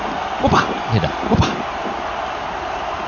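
A man's brief spoken call, "hit her," over a steady low background hiss.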